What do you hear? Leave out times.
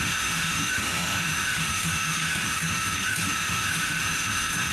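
Phoenix electric motor spinner running steadily, its motor and spinning flyer giving a steady high hum, with irregular faint ticks.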